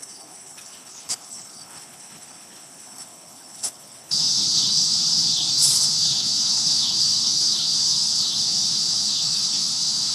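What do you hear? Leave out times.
Crickets and other insects chirring in a dense, steady evening chorus.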